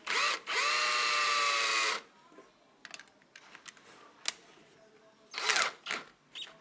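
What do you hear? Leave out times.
Restored DeWalt XRP 18V cordless drill (DW988) test-run in trigger pulls. Short blips and clicks come first.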